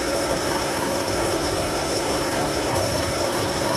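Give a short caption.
Hotpoint HF8B593 washing machine running steadily in the cool-down phase of a 90°C cotton wash, with a low machine hum under a steady wash of noise.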